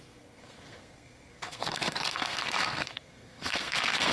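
Plastic mailer bag crinkling as it is handled and pulled at to open it. The sound comes in two spells: one starting about one and a half seconds in, and a louder one starting a little past halfway.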